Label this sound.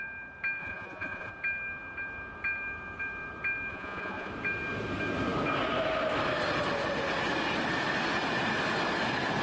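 crossing bell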